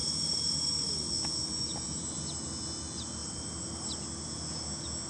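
Steady, high-pitched chorus of crickets, with short chirps repeating about once a second. Underneath runs a faint low hum from the distant quadcopter's motors, which dips in pitch about a second in and then holds steady.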